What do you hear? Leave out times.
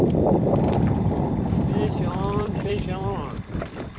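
Gusty wind buffeting the microphone on an open fishing boat, with water slapping the hull.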